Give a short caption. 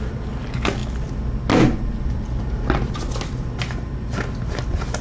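Trading cards and pack wrappers being handled: a few soft clicks and taps.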